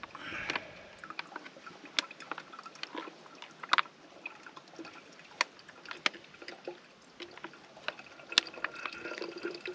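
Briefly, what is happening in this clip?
Water pouring and trickling into a container, with many sharp clicks and knocks of gear being handled.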